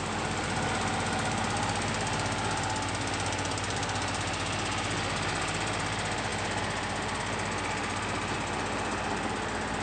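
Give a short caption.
Narrow-gauge diesel locomotive's engine running steadily as it hauls a passenger train past.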